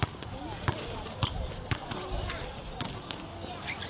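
A basketball being dribbled on a hard outdoor court: a string of sharp, irregularly spaced bounces, with players' voices in the background.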